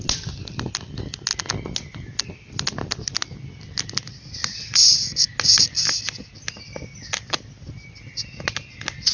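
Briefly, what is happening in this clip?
Wood campfire crackling, with sharp irregular pops from the burning sticks over a low rush of flame.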